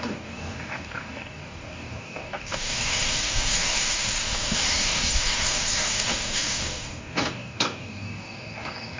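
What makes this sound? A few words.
engine hiss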